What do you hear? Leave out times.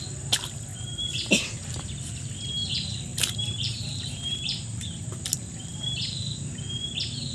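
A stone pestle knocks against a stone mortar as shallots and lemongrass are crushed.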